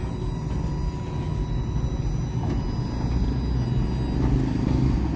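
A steady mechanical motor hum with a low drone, growing slightly louder toward the end.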